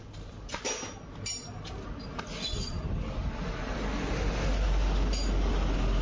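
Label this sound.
hand tools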